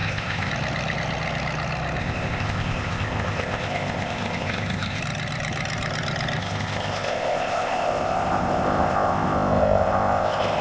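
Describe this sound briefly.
Airboat engine and large caged propeller, fitted with a new 70 x 36 prop, running at low speed.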